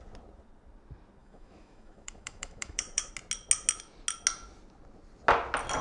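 A metal marinade injector needle tapping and scraping against a small glass bowl: a quick run of light clinks, about five a second, then a louder clatter as the injector and bowl are set down on the wooden table.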